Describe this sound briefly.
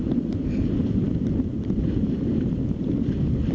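Strong wind buffeting the microphone, a steady low rumble, over the rush of water along the hulls of a sailing catamaran.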